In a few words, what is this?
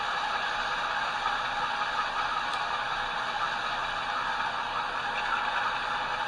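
model train sound decoder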